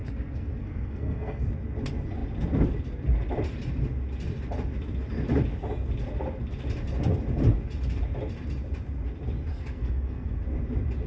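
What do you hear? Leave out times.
Passenger train running at speed, heard from inside the carriage.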